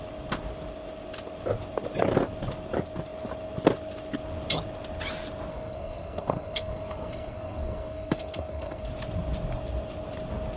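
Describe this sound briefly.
Metal clinks and clanks of hand tools working on a car's front suspension and brake hub, in irregular bursts of sharp knocks. A steady low hum runs underneath throughout.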